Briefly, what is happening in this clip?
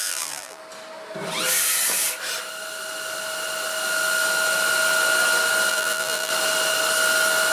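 Screwdriver bit making machine running, with a steady motor whine and hiss.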